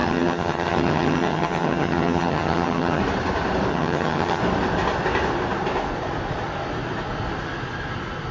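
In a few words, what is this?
train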